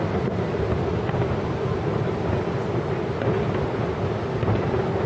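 Aerial fireworks shells bursting in quick succession: a continuous rumble of overlapping booms, with a few sharper cracks scattered through.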